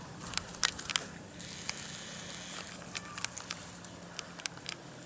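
Scattered soft crackles and clicks as beagle puppies chew and nose a rubber chew toy and shuffle through dry grass and twigs.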